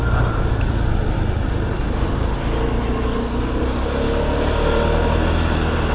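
Scooter engine running steadily while riding along the road, a constant low drone that gains a few higher steady tones about halfway through.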